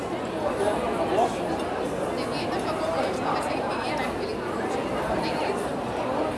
Av. Paulista - Cerqueira César, São Paulo - SP, 01310-928, Brasil - praça de alimentação - Shopping Center 3
#food #people #alimentacao #sp #saopaulo #brazil #br #consolacao #avenida #paulista #voices